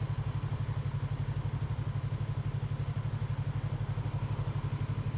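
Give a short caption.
Yamaha MT-03 motorcycle running at a steady cruising speed, an even engine drone that holds level throughout.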